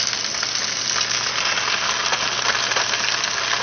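Noodles and vegetables sizzling in a hot wok: a steady low sizzle with a few faint crackles.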